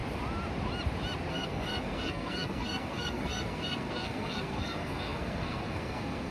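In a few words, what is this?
gull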